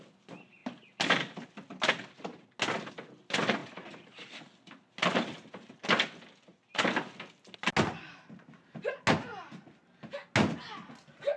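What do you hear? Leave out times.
Repeated kicks against a shed wall's sheathing between wooden studs.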